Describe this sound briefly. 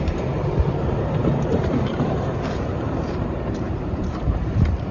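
Steady low rumble of vehicles.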